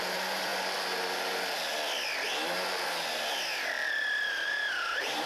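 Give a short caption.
3D-printed centrifugal water pump driven by a four-motor electric gearbox, running with a steady motor whine over a continuous rush of pumped water.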